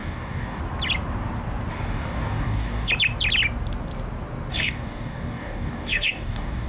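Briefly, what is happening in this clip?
Budgerigars giving short, sharp chirping calls, about eight of them at irregular intervals, some in quick doubles.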